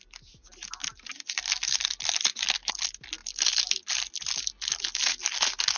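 Foil wrapper of a 2017-18 Ascension basketball card pack crinkling and tearing as it is ripped open by hand. A few soft clicks at first, then dense crackling from about one and a half seconds in until shortly before the end.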